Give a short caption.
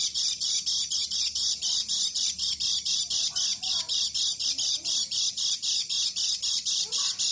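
White-eye (kecial kuning) singing its fast, unbroken 'ngeker' chatter.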